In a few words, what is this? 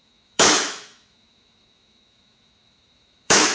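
airsoft pistol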